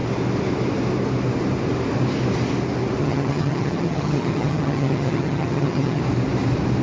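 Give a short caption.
R142 New York City subway train standing at the platform, its equipment giving a steady hum amid loud, even station noise.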